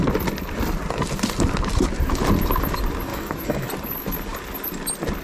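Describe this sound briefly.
Mountain bike rattling and clattering down a rocky trail: tyres knocking over stones and the chain and frame jangling in quick, irregular knocks.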